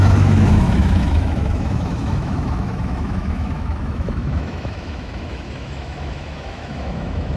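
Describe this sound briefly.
Buses running and moving in street traffic with a continuous low engine rumble.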